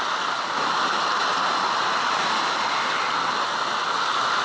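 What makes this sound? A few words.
surf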